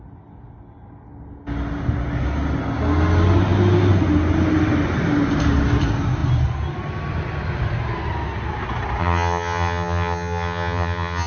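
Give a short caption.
Fire engine's diesel engine running as the truck drives past close by.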